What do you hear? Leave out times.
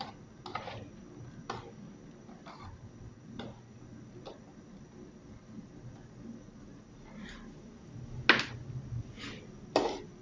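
Scattered light clinks, taps and scrapes of metal utensils against an aluminium wok as vegetables are dropped in from a metal tray.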